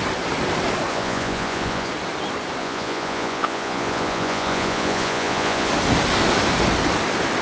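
Ocean surf washing on a rocky shore: a steady rush of waves that swells about four and a half seconds in.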